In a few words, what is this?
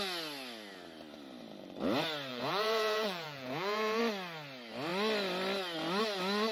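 chainsaw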